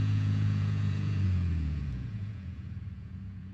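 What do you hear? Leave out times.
Diesel engine of a rice combine harvester, heavily loaded with sacks of rice, idling.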